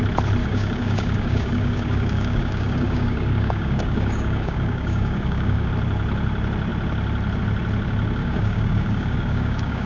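A steady low mechanical hum, like an idling engine, holding even throughout with a few faint clicks over it.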